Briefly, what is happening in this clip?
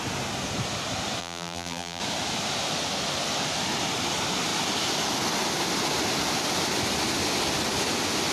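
Muddy floodwater rushing through a culvert under a concrete road bridge.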